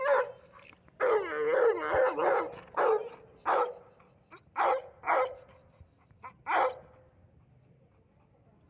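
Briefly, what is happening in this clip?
A dog barking and whining.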